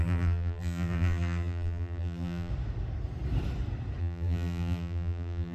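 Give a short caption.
Norfolk Southern diesel-electric freight train passing with its intermodal trailer and container cars.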